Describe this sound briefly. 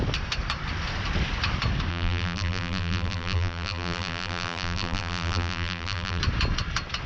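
Wind buffeting the microphone of a small sailboat under sail, a low, uneven rumble, over the rush of water along the hull, with a fast, uneven ticking rattle throughout.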